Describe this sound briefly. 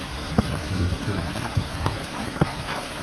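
Steady rain falling, an even hiss broken by a few sharp taps.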